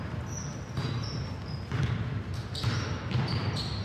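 A basketball bouncing on a hardwood gym floor, with several thuds about a second apart, and sneakers squeaking in short high chirps as players run the court.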